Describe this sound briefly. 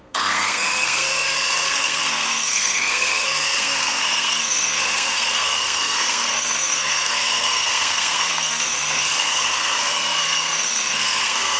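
Belt-driven electric motor and grinding wheel of a chain saw sharpener with automatic feed running.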